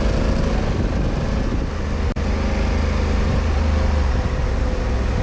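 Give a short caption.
Honda Africa Twin CRF1100L's 1084 cc parallel-twin engine running under way, mixed with steady wind and road noise, as the motorcycle gathers speed. The engine note rises and falls now and then as the automatic DCT gearbox shifts.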